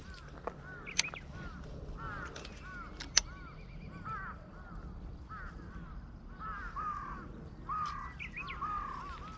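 Crows cawing again and again, short arched calls that overlap and come thicker in the second half. A sharp click stands out about three and a half seconds in.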